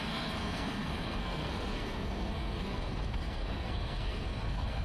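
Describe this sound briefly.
Freight cars of a mixed freight train rolling past: a loud, steady rumble of steel wheels on the rails.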